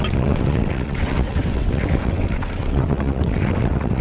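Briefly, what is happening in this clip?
Wind buffeting the microphone: a steady, loud rumble that runs on without a break.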